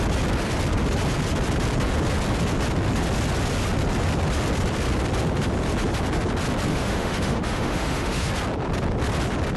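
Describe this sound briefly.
Wind buffeting the microphone out of an open train window, over the steady running noise of a Rhaetian Railway train on its track.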